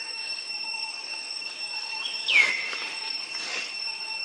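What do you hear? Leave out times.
Infant macaque crying: three short, high-pitched calls, each dropping sharply in pitch and holding briefly.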